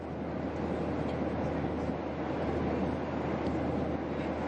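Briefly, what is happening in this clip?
Steady in-flight cabin noise of an airliner, the low drone of engines and airflow.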